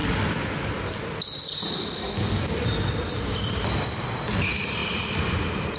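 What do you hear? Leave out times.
Basketball game play on an indoor court: sneakers squeak on the floor in many short, high squeals, with the ball bouncing and players calling out, all ringing in the hall.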